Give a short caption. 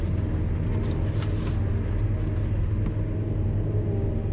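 Kubota M7-153 tractor's four-cylinder diesel engine running steadily while driving, heard from inside the cab.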